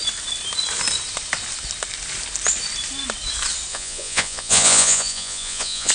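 Dry leaves and undergrowth crackling and rustling, with one loud crunch about five seconds in and a smaller one near the end, over faint, short, high bird chirps.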